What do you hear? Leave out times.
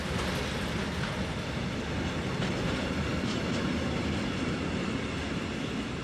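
Wagons of a long mixed freight train rolling slowly past: a steady rumble of steel wheels on the rails, with wheels clicking over the rail joints.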